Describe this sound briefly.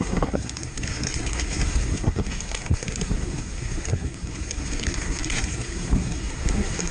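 Downhill mountain bike ridden fast over rough ground: a continuous rumble of tyres and suspension with many sharp knocks and rattles from the chain and frame, and wind buffeting the microphone.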